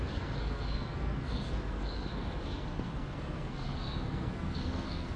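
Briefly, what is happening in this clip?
City street ambience.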